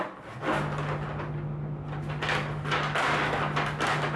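Brown kraft paper and wood-wool packing crinkling and rustling as they are pulled and lifted out of a cardboard box, in a run of uneven bursts. A steady low hum runs underneath from about half a second in.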